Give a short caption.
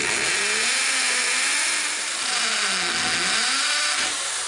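Corded electric drill boring into a rendered masonry wall: a loud, steady drilling noise with the motor's pitch wavering under load.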